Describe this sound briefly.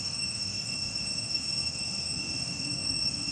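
Insects droning in a steady, high-pitched chorus over a low rumble of background noise.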